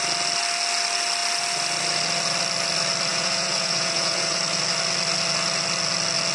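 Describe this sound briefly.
Handheld electric angle grinder running continuously with its disc carving into a wooden hiking stick: a steady whine over a grinding hiss.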